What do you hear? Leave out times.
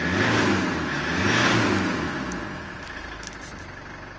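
2007 Ford Ranger 3.0-litre four-cylinder turbo-diesel engine running while the vehicle stands still. It is revved up and down several times, held at about 2000 rpm for a stretch.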